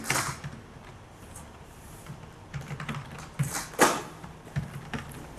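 Computer keyboard keystrokes: a handful of separate, irregularly spaced, quiet key clicks as a passphrase is typed in.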